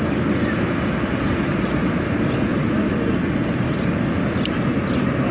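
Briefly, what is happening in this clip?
Steady outdoor background noise, an even hum with no distinct events.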